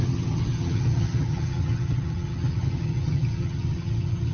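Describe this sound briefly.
Diesel freight train rolling past close by: a steady low drone and rumble of the locomotives and freight cars over the rails. The locomotive horn sounds from down the line.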